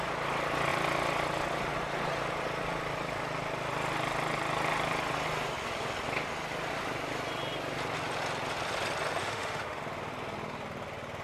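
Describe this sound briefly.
Motorcycle engine running as the bike rides through traffic, with steady road and wind noise.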